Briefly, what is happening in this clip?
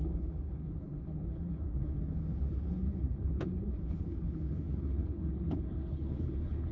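Car interior noise while driving in slow highway traffic: a steady low rumble of engine and tyres heard from inside the cabin, with a few short clicks here and there.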